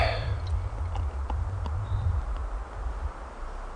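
Beer pouring from a glass bottle into a copper mug, with faint scattered ticks over a low steady rumble; the mug fills to the brim with foam.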